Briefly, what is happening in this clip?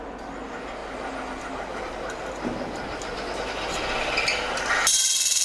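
Pedal-powered, belt-driven cutting disc grinding into metal: a loud, steady, high-pitched screech as the workpiece is pressed against the spinning disc, throwing sparks.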